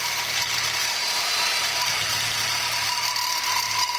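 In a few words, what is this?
reciprocating saw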